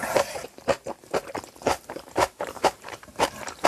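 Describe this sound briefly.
Close-miked crunchy chewing of kimchi: many quick, crisp crunches at an uneven pace.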